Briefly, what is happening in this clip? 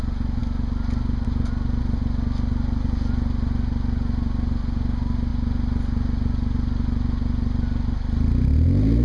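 2010 Hyundai Genesis Coupe engine running through a TurboXS GT Spec 3-inch cat-back exhaust with quad tips and a deep tone: a steady idle.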